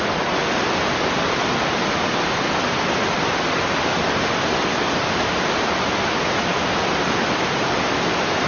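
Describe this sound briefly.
Small river waterfall and rapids, water pouring over a low rocky cascade: a steady, unbroken rush of water.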